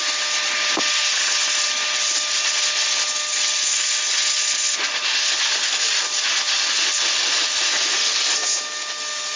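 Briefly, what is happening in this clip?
Handheld pet hair dryer running steadily on a wet Yorkie puppy's coat.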